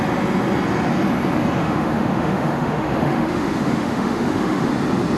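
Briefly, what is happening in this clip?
Small handheld gas blowtorch burning with a steady hiss as its flame heats a hardened steel bar to draw temper colours.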